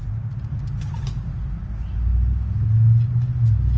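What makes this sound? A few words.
rumble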